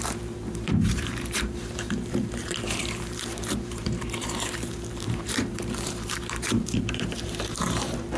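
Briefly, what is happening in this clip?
Hands kneading, pressing and stretching a large mass of glossy slime mixed with glitter and sequins, making irregular sticky pops, clicks and squelches.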